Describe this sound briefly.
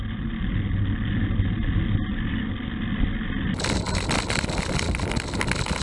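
Wind rushing over a road bike's handlebar-mounted camera microphone, with tyre and road noise, while riding.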